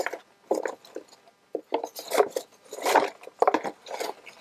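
Paper rustling and crinkling in irregular bursts as paper pieces are handled and shuffled through.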